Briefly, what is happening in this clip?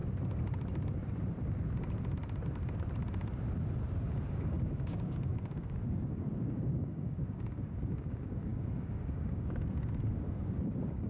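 Wind buffeting the microphone: a loud, continuous low rumble.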